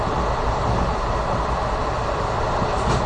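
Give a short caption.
Passenger coach of an express train running at speed: a steady low rumble of wheels on the rails and rushing air through the open door.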